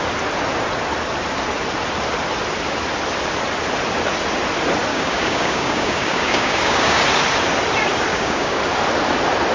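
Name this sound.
sea water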